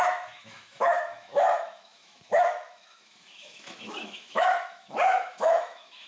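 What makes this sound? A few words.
dog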